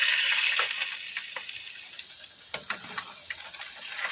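Gulab jamun deep-frying in hot oil: a steady sizzle that eases after about a second and a half, with a few light clicks of a slotted spatula against the pan as the balls are lifted out.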